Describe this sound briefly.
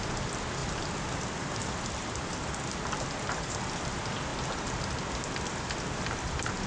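Heavy rain drumming steadily on a roof, a constant hiss with scattered sharp drip ticks.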